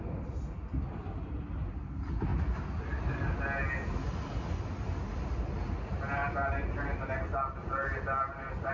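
Subway train pulling out from the far track of an elevated station, its rumble and rail noise building from about two seconds in and running on as it leaves.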